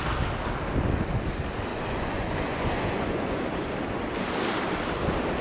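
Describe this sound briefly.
Small waves breaking and washing over shallow water and rocks, with wind buffeting the microphone as a steady low rumble.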